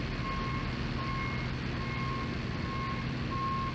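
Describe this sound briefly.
Wheel loader reversing: its backup alarm beeps over and over above the steady running of its engine.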